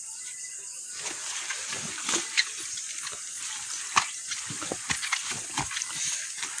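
Scattered rustles, clicks and small splashes of wading and handling in a shallow creek among wet leaves, over a steady high hiss.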